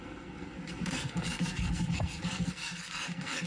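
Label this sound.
spatula stirring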